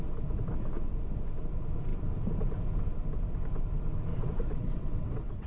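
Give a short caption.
Loud, steady low rumble of air buffeting the camera's microphone as the camera moves fast through the air.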